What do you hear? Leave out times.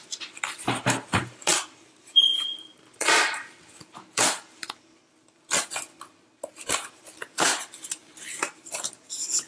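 Corrugated cardboard being torn and pulled apart by hand: a string of irregular sharp rips and crackles as the leftover cardboard is stripped away from a cut-out circle.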